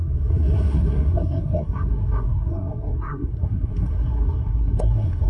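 Steady low road rumble of a moving car, heard from inside the cabin. Over it comes a child's voice in short, high, sliding sounds, with a laugh about one and a half seconds in.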